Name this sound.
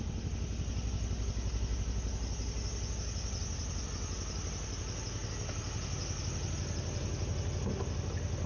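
car engine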